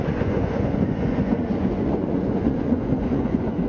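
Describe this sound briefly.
An R46 subway train pulling into the station: a steady noise of its wheels running on the rails, louder as the cars come alongside.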